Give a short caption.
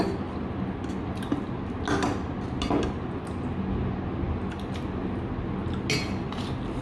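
Metal spoon clinking and scraping against a ceramic bowl and a stainless steel bowl while scooping food. There are several sharp clinks.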